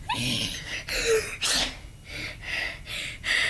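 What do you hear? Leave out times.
A boy panting hard.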